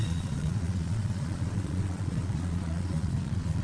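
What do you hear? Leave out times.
Steady low outdoor rumble.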